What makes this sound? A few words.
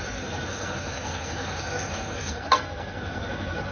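workshop noise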